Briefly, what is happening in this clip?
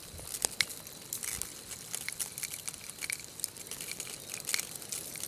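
Molten lava engulfing a ruptured aluminium energy-drink can: dense crackling and sizzling as the can's liquid boils off.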